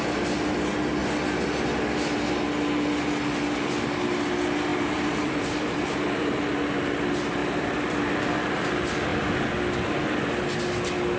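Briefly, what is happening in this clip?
New Holland skid steer loader's diesel engine running steadily as the machine drives, with a constant whine over the engine.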